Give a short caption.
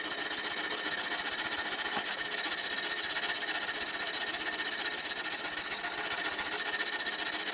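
A hand-held diamond hone rubbed back and forth on a steel drawknife blade, working down a raised ridge that hammering left on the blade's back.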